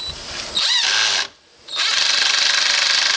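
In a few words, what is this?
impact driver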